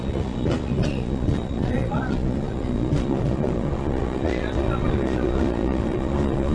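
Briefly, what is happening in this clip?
Express passenger train coaches running at speed, heard from an open coach doorway: a steady rumble with repeated sharp clicks and knocks of the wheels over rail joints.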